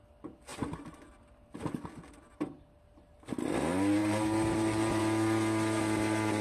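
Model-aircraft engine being hand-started by flipping its propeller: a few scattered knocks, then about three and a half seconds in it catches, revs up briefly and settles into a steady, loud idle. It is a new engine being run in.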